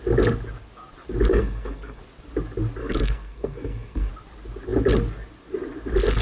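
A single scull being rowed: the sculls knock in their oarlocks and against the hull in time with the strokes, with water rushing along the shell. Five knocks come about one to two seconds apart, the loudest near the end.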